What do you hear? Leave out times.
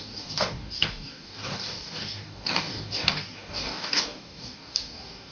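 About ten faint, irregular light clicks and rustles from handling pattern paper and a tape measure on the work table.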